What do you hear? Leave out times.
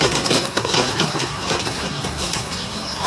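Irregular clicking and rattling from a hand truck carrying a wooden display board as it is wheeled over a dirt yard, busiest in the first two-thirds. Birds chirp briefly a few times.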